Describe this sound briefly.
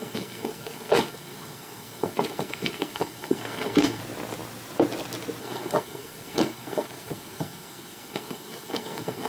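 Hands handling an RC truck and its parts: scattered light clicks and knocks.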